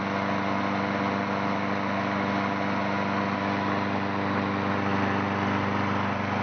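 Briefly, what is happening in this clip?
Ariens walk-behind lawn mower's Kohler single-cylinder engine running steadily at an even speed.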